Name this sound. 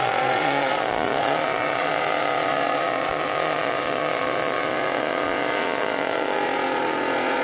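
tractor engine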